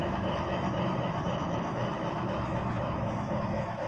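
Battery-powered toy trains running around plastic track, giving a steady mechanical whirring and rattling from their small motors and wheels.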